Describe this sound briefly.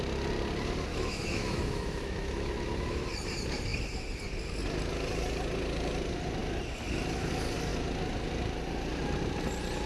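Go-kart engine running hard, heard from on board the kart.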